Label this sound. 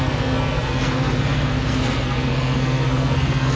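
fire engine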